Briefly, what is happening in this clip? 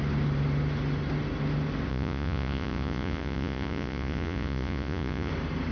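Heavy machine's diesel engine running steadily.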